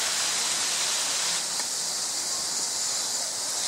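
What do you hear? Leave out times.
Steady outdoor background hiss, with faint rustling of tree leaves in a light breeze.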